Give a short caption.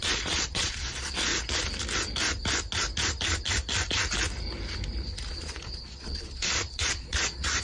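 Stiff-bristled hand brush scrubbing a rusty ring-shaped toy tractor part in soapy water.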